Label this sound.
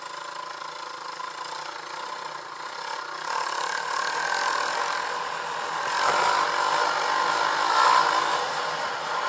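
dirt bike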